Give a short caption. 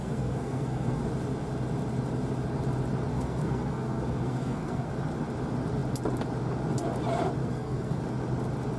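A moving car's steady road and engine noise, heard from inside the cabin: a continuous low drone with tyre and wind rush.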